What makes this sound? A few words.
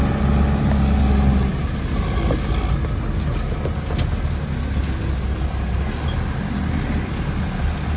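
dump truck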